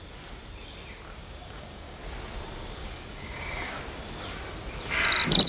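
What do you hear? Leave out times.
Wild birds calling in natural surroundings: a few faint, thin falling whistles.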